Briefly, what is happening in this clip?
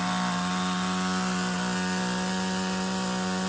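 HiKOKI CS33EDP two-stroke chainsaw engine started by hand: a few sharp pulls on the starter.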